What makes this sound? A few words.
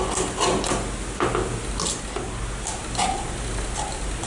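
craft knife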